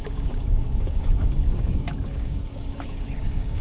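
Water pouring and trickling aboard a small boat, over a steady faint hum and a low rumble, with a few light clicks.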